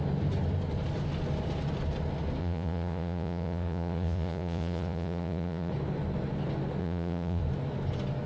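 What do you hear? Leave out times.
Mercedes-Benz O 550 Integro bus's diesel engine running steadily under way.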